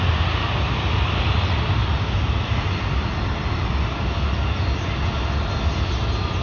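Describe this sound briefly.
Airliner engines running, a steady low rumble with a hiss that holds at an even level throughout.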